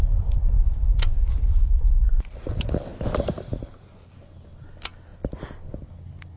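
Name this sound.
wind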